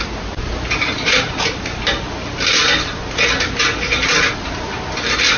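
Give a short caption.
Scattered, irregular taps, clicks and light rattles with a few short rustles: pet crows and a magpie hopping, pecking and landing on a wire cage and wooden perches.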